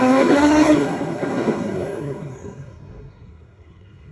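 Diesel pickup truck engine revving hard at high rpm, then the revs fall away and the sound fades out over about two seconds. A faint high whine keeps dropping in pitch as it winds down.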